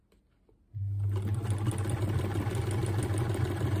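Vintage Singer sewing machine running at a steady speed, stitching through folded paper; it starts about a second in.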